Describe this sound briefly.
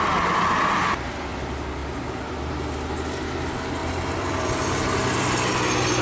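Intercity diesel coach buses and a truck passing on the road with their engines running, among motorcycles.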